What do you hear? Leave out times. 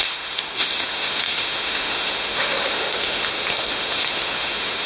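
Light pattering and crackling of wet snow and drips falling on dry leaves, a steady hiss scattered with small ticks. Now and then it is louder, with the rustle of cord and tarp being handled.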